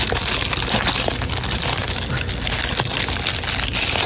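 Plastic packaging crinkling and rustling in irregular bursts as it is handled and opened.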